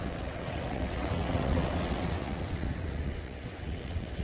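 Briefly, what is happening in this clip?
Wind buffeting the microphone over the wash of sea waves.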